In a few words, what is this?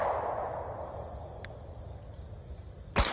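pistol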